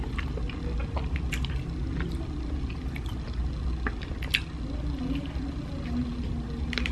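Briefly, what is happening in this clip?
A person chewing and biting a sesame-seed burger close to the microphone: irregular wet mouth clicks and squishes.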